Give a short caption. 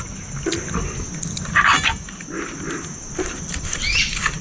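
A knife cutting and pulling apart a fire-roasted whole chicken in a small metal pan: light clicks and scrapes of the blade against the pan and the meat.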